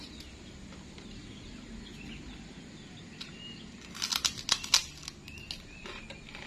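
A bite of crisp kerupuk cracker being crunched, a quick cluster of loud crackling crunches about four seconds in, with a few quieter crunches after. Birds chirp faintly in the background.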